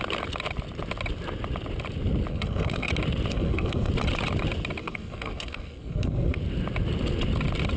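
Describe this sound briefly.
Mountain bike riding fast down a rocky dirt trail: a continuous rumble of tyres over dirt and stones with wind buffeting the microphone, and the bike clattering over bumps.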